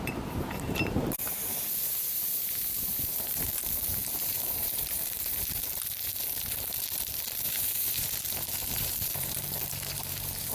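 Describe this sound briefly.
Food frying in a cast-iron skillet over a campfire: a steady sizzle full of small crackles, with scattered taps and clicks.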